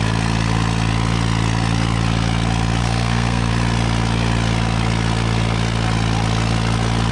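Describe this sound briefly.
A Farmtrac tractor's diesel engine runs steadily at a constant loud level.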